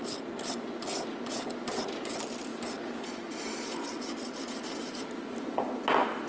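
Hand wire brush with steel bristles scrubbing a hot, freshly TIG-brazed copper pipe joint, brisk scratchy strokes about three a second, clearing off the surface oxides raised by the heat. About five and a half seconds in come two sharp knocks.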